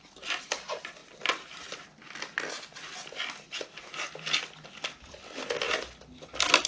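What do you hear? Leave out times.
Plastic parts of a VW T4 door mirror clicking, creaking and rattling as the assembly is worked on by hand.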